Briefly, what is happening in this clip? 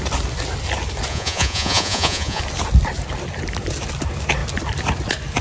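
Footsteps of people walking along a dirt trail strewn with dead leaves, with scattered short clicks and rustles over a low steady rumble.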